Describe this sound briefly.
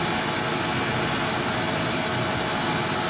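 Car stacker parking lift running as its platform lowers a car: a steady mechanical hum with a faint whine.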